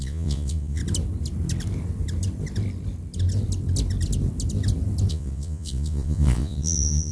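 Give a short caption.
Hummingbirds, among them rufous hummingbirds, zipping around a nectar feeder.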